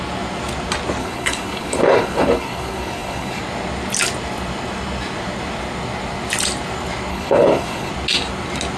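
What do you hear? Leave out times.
A few short knocks and clinks at a glass mixing bowl.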